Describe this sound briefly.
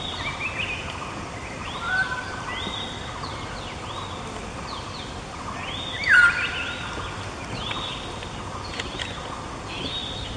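Several birds calling in the forest: many short calls, repeated over and over and overlapping.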